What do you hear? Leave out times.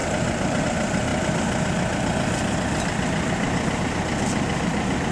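Diesel engines of Kubota rice combine harvesters running steadily.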